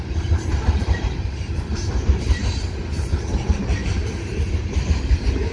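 Loaded coal train's aluminum coal gondolas rolling past: a steady heavy rumble of steel wheels on rail, with irregular clacks as the wheels cross rail joints.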